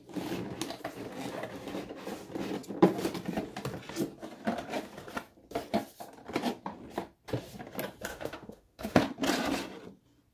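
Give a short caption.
Cardboard box packing and the white plastic camera parts being handled and pulled out of a tight-fitting box: irregular scraping, rustling and light knocks.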